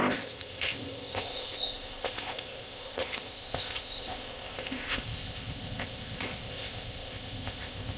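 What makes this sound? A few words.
insects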